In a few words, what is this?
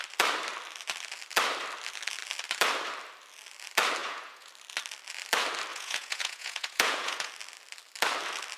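fireworks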